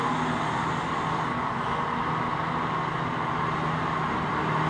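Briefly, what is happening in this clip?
Cat 374F excavator's diesel engine running steadily as the machine digs and swings.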